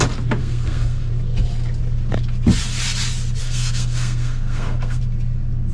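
Steady low hum of an RV air conditioner running, with a few light knocks and a brief rustle about two and a half seconds in.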